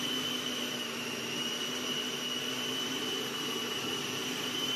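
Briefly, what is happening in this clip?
Kenwood food processor running steadily with a high motor whine, its blade grinding a wet meat-and-spice mixture.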